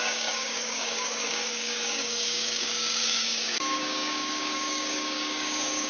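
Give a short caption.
Electric random orbital sander running on a hardwood door frame, a high motor whine that wavers as it works.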